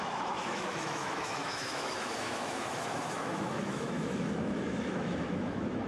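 Jet engine of a low-flying jet aircraft passing overhead with its landing gear down on approach, a steady loud rush with a faint whine that falls in pitch about one and a half seconds in as it passes.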